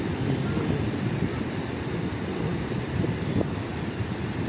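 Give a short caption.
Steady low rumble of surf breaking on a sandy beach, mixed with wind on the microphone.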